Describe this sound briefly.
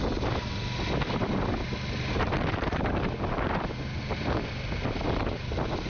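Strong wind blowing across the microphone, loud and gusting.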